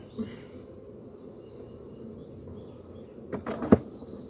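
Honeybees buzzing steadily around an opened hive. Near the end come a few knocks and one loud clack from the wooden hive boxes being handled.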